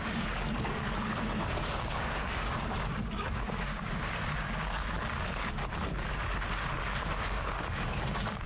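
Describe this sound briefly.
The Hiboy P6 e-bike's 4-inch fat tyres rolling fast over loose gravel, heard from a camera mounted by the rear wheel: a heavy low wind rumble over a steady crunching hiss, with scattered clicks of stones.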